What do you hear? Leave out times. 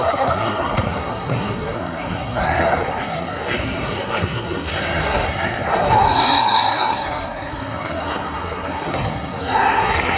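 Basketball game sounds in a large gym: the ball bouncing on the hardwood court, with short high sneaker squeaks a few times and players' voices calling out, all echoing in the hall.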